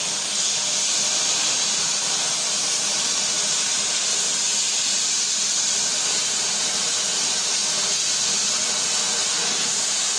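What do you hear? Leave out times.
Air plasma cutting torch on a homemade CNC table, its arc hissing steadily as it cuts sheet metal.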